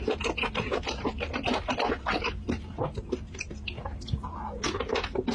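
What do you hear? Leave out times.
A person chewing mouthfuls of sauced seafood, a dense run of wet mouth clicks that pauses briefly a few times.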